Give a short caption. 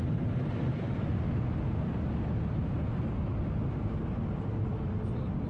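Mercedes CLS 55 AMG's supercharged V8 heard from inside the cabin while driving hard at speed, with loud road and wind noise.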